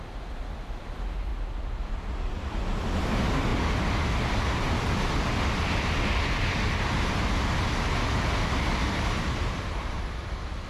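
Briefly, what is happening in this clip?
Shinkansen bullet train racing through the station without stopping.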